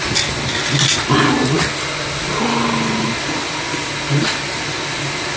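Small white-and-brown terrier-type dog making short, low growling sounds during play, with a brief held whine about two and a half seconds in.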